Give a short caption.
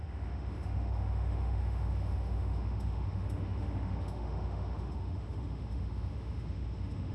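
Steady low rumble with a fainter hiss above it, starting just after the opening and holding on at an even level.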